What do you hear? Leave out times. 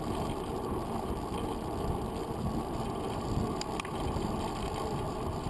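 Mountain bike rolling along a paved trail: steady, muffled wind and tyre-and-road rumble picked up by a handlebar-mounted action camera, with a few faint rattling clicks.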